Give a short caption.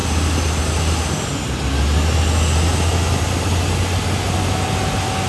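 CAT D6R XL bulldozer's diesel engine running steadily with a deep hum.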